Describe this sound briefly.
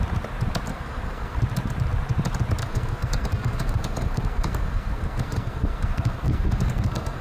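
Typing on a computer keyboard: a continuous run of key clicks over a steady low rumble.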